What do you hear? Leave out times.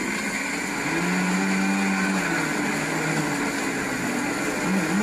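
High-powered countertop blender running, blending a coconut milkshake.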